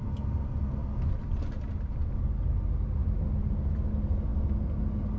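Steady, even drone of a semi-truck's diesel engine and road noise, heard from inside the cab while cruising.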